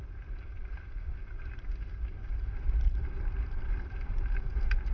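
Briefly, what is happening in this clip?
Mountain bike descending a dirt and gravel trail at speed: a steady rumble of wind buffeting the microphone and tyres rolling over the ground, with a few light clicks and rattles from the bike.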